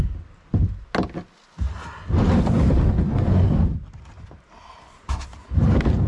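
Knocks and thumps carried through a plastic sit-in kayak's hull as the paddler climbs in and pushes off from rocks in the shallows, with low rumbling noise between them.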